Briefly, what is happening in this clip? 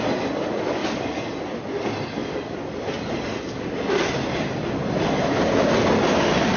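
A train's railroad cars rolling past, with steady rumbling and a rapid run of clicks from wheels over rail joints.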